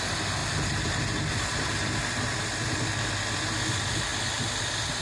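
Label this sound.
tractor engine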